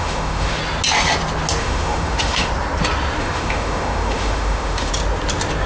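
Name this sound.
screwdriver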